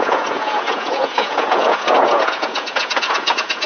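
Small passenger train heard from on board a carriage, its wheels clicking and rattling rapidly over the track as it runs around a curve.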